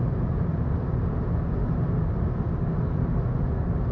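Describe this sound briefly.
Steady, loud rumble of a vehicle on the move, road and engine noise that holds even throughout, heaviest in the low end.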